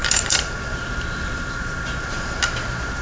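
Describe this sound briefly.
Hand tools and steel tool parts clinking and scraping against the open aluminium cam chest of a Harley-Davidson Twin Cam engine while a bearing puller is set up on the inner cam bearings.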